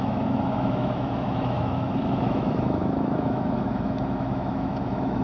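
Yanmar AW70V combine harvester's diesel engine running at a steady speed as the machine travels along on its tracks, a constant drone.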